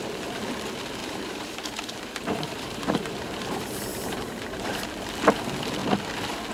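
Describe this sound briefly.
Toyota Land Cruiser 120 on the move, heard from inside the cabin.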